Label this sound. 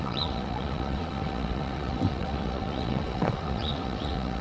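train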